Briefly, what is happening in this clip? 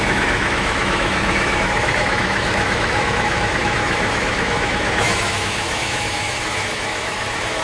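Band sawmill running steadily, its band blade cutting lengthwise through a teak log.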